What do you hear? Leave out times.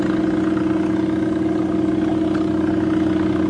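Steady low drone of a ship's diesel machinery: a constant pitched hum that does not change in pitch or level.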